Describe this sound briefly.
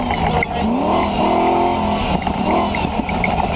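Land Rover's 4.6-litre V8 engine revving hard under acceleration.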